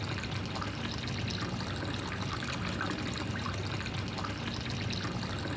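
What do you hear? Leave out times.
Water trickling steadily from a thin hose onto wet sand, pumped by a toy water pump, with light ticks now and then.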